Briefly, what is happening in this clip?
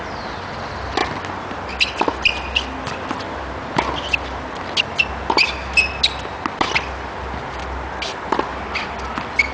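Tennis ball being hit by rackets and bouncing on a hard court during a serve and rally.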